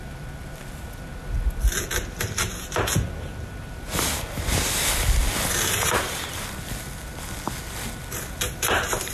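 Chef's knife chopping a white onion on a cutting board: two bursts of quick, sharp knife strikes on the board, about one and a half seconds in and about eight and a half seconds in, with a softer rustling stretch between them.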